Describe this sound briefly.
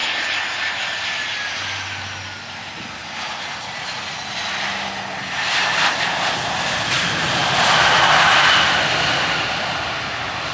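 Airbus A320 airliner's jet engines on landing approach: a steady high whine over a rushing noise that grows louder as the aircraft nears.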